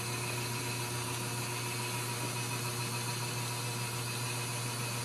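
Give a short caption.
Steady hiss with a low hum, unchanging throughout, with no distinct sounds standing out: background room or recording noise.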